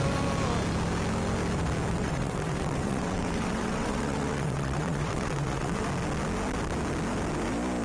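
Yamaha Rhino side-by-side's engine running hard on a dirt track, its pitch rising and falling as the throttle and terrain change, over a steady rushing noise.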